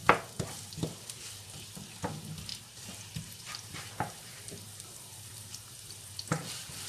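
Diced onions sizzling gently in oil in a non-stick frying pan as they sweat. A wooden spoon stirs them, knocking and scraping against the pan at irregular moments, most sharply just after the start.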